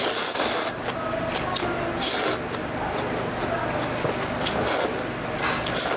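A person slurping noodles from a bowl of jjamppong, spicy Korean-Chinese noodle soup. There are four slurps; the first is the longest, just under a second.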